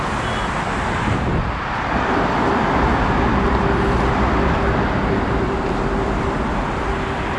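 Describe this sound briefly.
Road traffic passing steadily.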